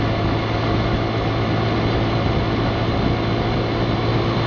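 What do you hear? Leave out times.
110cc single-cylinder motorcycle engine running steadily while riding at an even speed, with road noise.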